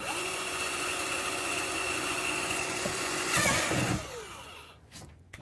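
Handheld power drill running steadily as its bit bores through a plastic tote lid. The cutting gets louder and rougher about three and a half seconds in, then the motor winds down with a falling pitch, followed by two light clicks.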